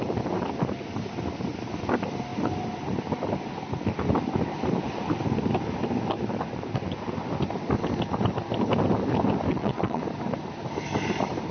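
Wind buffeting the microphone on the roof of a moving jeepney, over the steady noise of the jeepney's engine and the road, with many small knocks and rattles from the ride.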